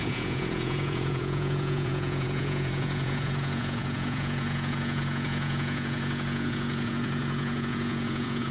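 Freshly rebuilt 1982 Suzuki GS1100 air-cooled inline-four, having just caught on its first run after the rebuild, settles into a steady idle through a four-into-one exhaust.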